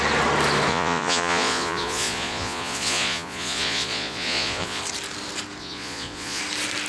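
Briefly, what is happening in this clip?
Footsteps scuffing on concrete paving, mixed with rubbing noise from a handheld camera being moved about while walking.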